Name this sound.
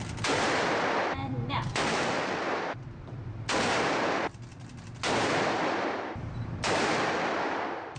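handgun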